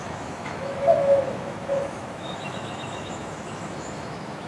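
A dove cooing faintly, a longer low coo about a second in and a short one just before two seconds, starting again at the very end. Brief faint high chirps of a small bird come in between, over a steady hum of distant city noise.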